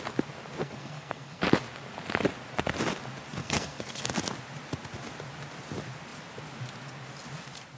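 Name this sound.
footsteps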